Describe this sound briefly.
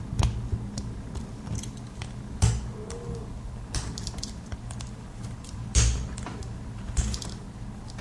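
Sharp clicks and taps of small plastic parts and tools as an inline RJ45 Ethernet coupler's plastic housing is taken apart.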